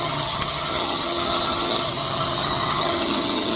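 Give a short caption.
Dirt bike engine running under way on a dirt trail, its revs rising and falling again and again with throttle and gear changes.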